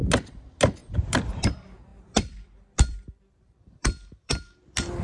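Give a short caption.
A meat cleaver and a long knife struck against each other in a run of about a dozen sharp metallic clinks, some of them ringing briefly.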